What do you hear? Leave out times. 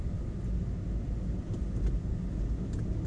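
A moving car's engine and tyre noise.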